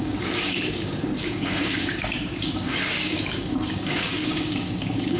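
Tap water running into a sink while a soaked makeup sponge is squeezed and rinsed under the stream. The splashing gets louder several times as the water is pressed out.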